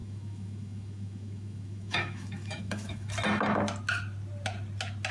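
Kitchen tongs clicking and knocking against a bowl of chicken drumsticks and being set down. A cluster of sharp clicks starts about two seconds in and is loudest about three and a half seconds in, followed by a few lighter taps. A steady low hum runs underneath.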